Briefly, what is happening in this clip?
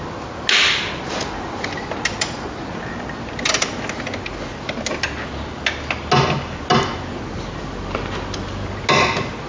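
Metal hand tools clinking and knocking against parts in a car's engine bay: about half a dozen sharp, irregular metallic knocks.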